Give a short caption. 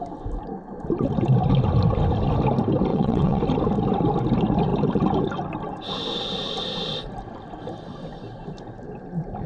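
Scuba regulator breathing underwater.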